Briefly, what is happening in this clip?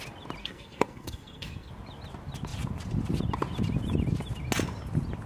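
Tennis balls struck by rackets and bouncing on a hard court: a few sharp knocks.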